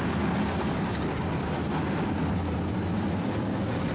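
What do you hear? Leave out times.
Budapest city tram in motion, heard from on board: steady running noise of the wheels on the rails and the car, with faint gliding tones.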